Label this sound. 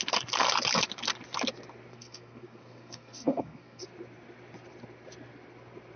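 card pack wrapper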